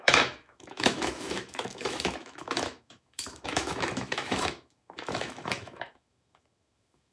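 Plastic mailer bag rustling in several bursts as a hand rummages inside it, stopping about five and a half seconds in.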